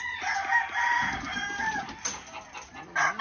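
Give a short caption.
Gamecock roosters crowing.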